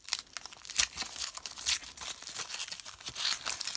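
Thin foil wrapper being peeled by hand off a chocolate egg, crinkling and tearing continuously with many sharp crackles, starting about a quarter second in.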